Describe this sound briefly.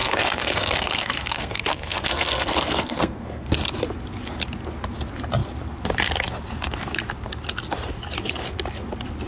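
Crinkling and crunching as baby pigs are hand-fed food rewards.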